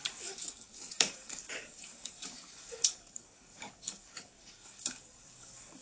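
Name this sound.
spoon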